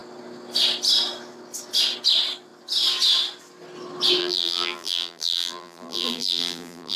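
A bird chirping over and over: short, sharp high calls, often in pairs, one or two a second, over a faint steady low hum.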